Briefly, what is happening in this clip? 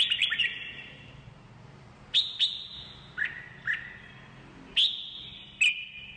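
Red-whiskered bulbul singing.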